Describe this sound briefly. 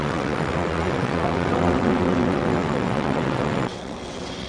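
City traffic noise at night.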